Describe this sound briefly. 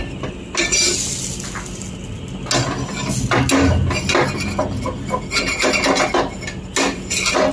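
Metal utensils clinking and knocking against an iron appam pan and the stove as batter is poured and worked with a steel spatula: a scatter of sharp clinks.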